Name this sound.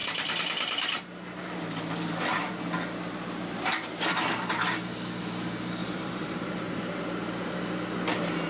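hydraulic breaker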